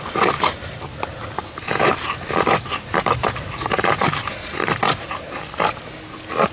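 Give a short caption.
Fixed-blade knife shaving and scraping dry wood into fine tinder curls on a bark slab, in quick, irregular strokes.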